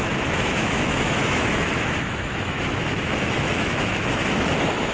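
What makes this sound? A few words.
wind noise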